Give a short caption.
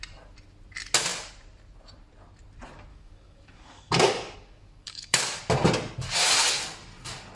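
Hard plastic parts of a Mercedes W204 COMAND controller knob clicking, knocking and rattling as they are handled and pulled apart: a string of separate sharp clicks.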